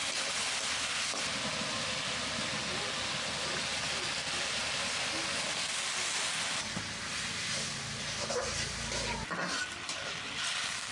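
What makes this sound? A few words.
sizzling pan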